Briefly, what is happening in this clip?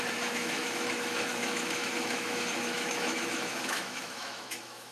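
Metal lathe taking a cut on a bar of aluminium stock.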